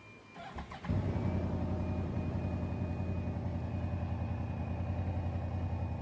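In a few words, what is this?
motorcycle engine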